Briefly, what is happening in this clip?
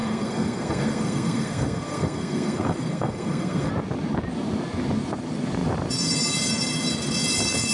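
Lisbon electric tram running on its rails, a steady rumble of wheels and motor.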